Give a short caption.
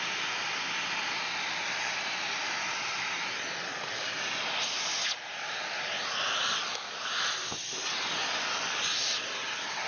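Vacuum cleaner running steadily, the suction hissing through its hose nozzle as it draws loose cat fur.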